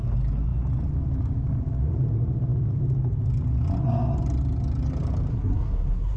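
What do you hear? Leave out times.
Ford Mustang engines running with a steady low rumble.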